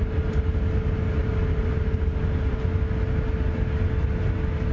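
Steady airliner cabin noise inside a parked Airbus A350-1000: a low rumble of air and systems with a constant mid-pitched hum over it.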